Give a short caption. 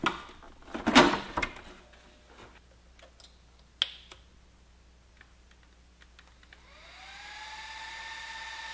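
Knocks and clatter from handling the truck.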